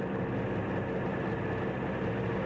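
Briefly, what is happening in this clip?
Race truck's engine idling steadily, heard loud from the on-board camera inside the cab.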